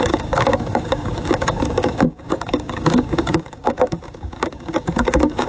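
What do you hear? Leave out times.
Shallow floodwater splashing and pattering as hands scoop wet leaves and debris off a clogged street drain grate, in a dense run of sharp splashes and drips.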